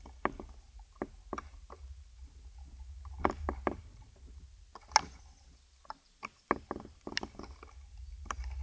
Lithuania, Narkunai, dried wisp in wind
recorded with contact microphone
24 April 2012